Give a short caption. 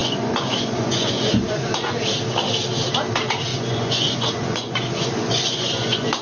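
Metal spatula scraping and clanking against a large iron pan as rice with peas is stir-fried and tossed.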